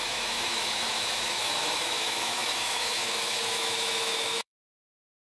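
Parrot AR.Drone quadcopter flying close by, its four rotors giving a steady whirring whine. The sound cuts off suddenly about four and a half seconds in.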